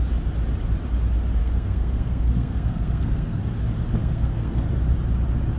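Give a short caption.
Cabin sound of a 2023 Ram 1500 GT cruising at a steady 55 mph on its stock exhaust: a steady low exhaust drone under road and tyre noise, heard from inside the cab.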